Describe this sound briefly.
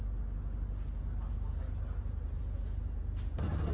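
Steady low rumble of a boat's engine, with people talking in the background; it grows louder.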